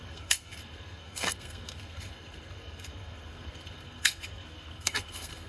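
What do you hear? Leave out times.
A handful of sharp clicks and taps, scattered through, from handling a metal storage bracket and peeling and fitting its adhesive-taped backing, over a steady low hum.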